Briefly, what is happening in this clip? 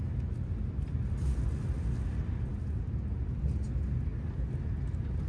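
Steady low rumble of a Shinkansen bullet train running, heard inside the passenger cabin.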